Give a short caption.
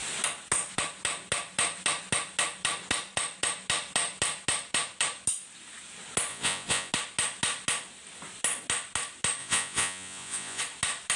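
Hand hammer beating on the steel pulley hub and shaft of a soybean grinder, metal on metal, knocking loose a stuck part so it can be unscrewed.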